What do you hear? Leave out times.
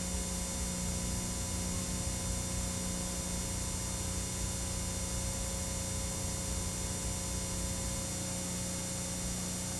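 Steady electrical hum and hiss of a videotape transfer playing through a blank stretch with no programme sound, a low hum with several faint steady tones above it.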